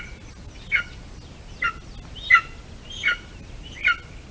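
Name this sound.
eagle chick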